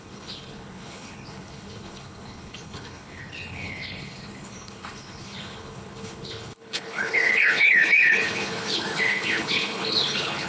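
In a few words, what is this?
blackbird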